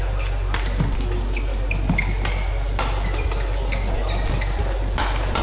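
Badminton rally: sharp clicks of rackets hitting the shuttlecock at irregular intervals, about a second or so apart, with a few short high squeaks in between.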